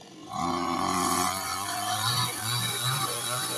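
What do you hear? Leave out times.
Gasoline chainsaw cutting along a log to saw planks.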